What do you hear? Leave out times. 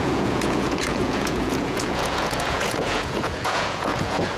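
Clear plastic bakery clamshell containers crackling and knocking as they are handled, with a metal shopping cart rattling as it rolls.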